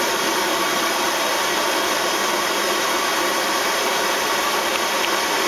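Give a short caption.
Primus paraffin stove's roarer burner running at full pressure: a loud, steady rushing noise of the vaporised paraffin flame.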